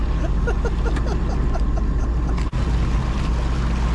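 Sea-Doo jet ski engine running at a steady drone on the water. The sound cuts out for an instant about two-thirds of the way through.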